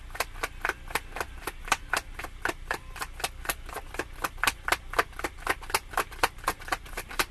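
A deck of tarot cards being shuffled by hand: a steady run of sharp card snaps, about five a second.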